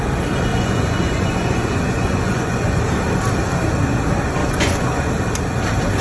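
Steady restaurant din with a low rumble throughout, and a few light metallic clicks from steel tongs handling the beef slices on the tabletop grill, starting about three and a half seconds in.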